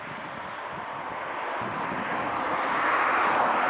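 Boeing 737-700's CFM56-7B turbofan engines at takeoff thrust, the jet noise growing steadily louder as the airliner rolls down the runway toward the listener.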